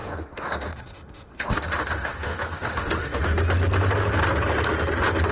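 Electric anchor windlass starting up about one and a half seconds in, its motor giving a low hum while the anchor chain rattles over the gypsy.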